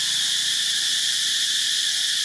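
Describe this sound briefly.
Steady, high-pitched drone of a chorus of insects.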